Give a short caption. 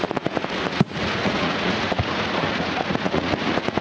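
Aerial firework shells bursting in a display: a steady dense crackling and popping, with sharper bangs scattered throughout.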